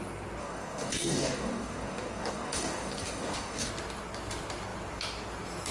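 Hands handling a plastic panel board and its circuit breakers: a short scrape about a second in, then scattered light clicks.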